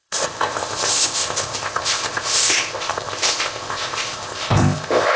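A pot of soup boiling, with an uneven noisy bubbling, and a single dull knock about four and a half seconds in.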